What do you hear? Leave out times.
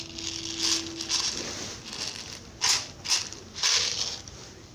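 Sharp plastic clicks and snaps from a toy double-barrel airsoft gun being handled and broken open, several in quick pairs.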